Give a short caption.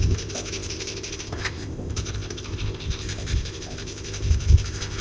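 A felt-tip marker colouring in on a paper sheet: faint scratching, with a few soft bumps.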